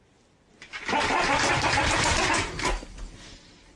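A duck-shaped toy's small motor whirring with a rapid rattle, starting about a second in and running for about two and a half seconds before stopping.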